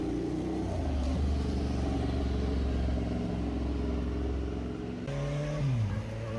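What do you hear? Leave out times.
Vehicle engine accelerating, its pitch climbing.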